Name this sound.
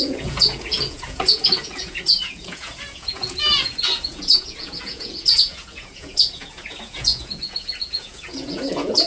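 pigeon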